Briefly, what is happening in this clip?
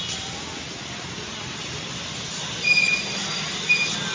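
Road traffic: a steady engine hum.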